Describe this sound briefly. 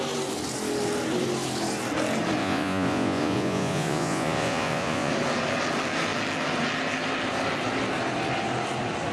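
Several dirt-track stock car engines running at race speed around the oval. Their pitch rises and falls as the cars pass and accelerate out of the turns.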